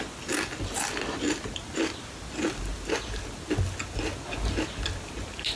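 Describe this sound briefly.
Close-up chewing of a mouthful of pork curry and rice.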